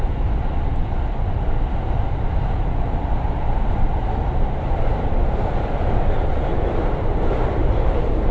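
JR West 521 series electric train running through a tunnel, heard from inside the passenger car: a steady, loud low rumble of the running gear on the rails.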